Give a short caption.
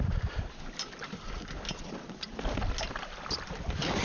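Wind and water noise aboard a small sailboat, with light knocks and rustles as the outhaul line is worked at the boom.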